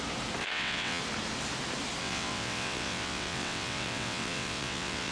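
Steady background hiss and low hum of a workshop, with one sharp click or knock just under half a second in, likely from the handling of parts.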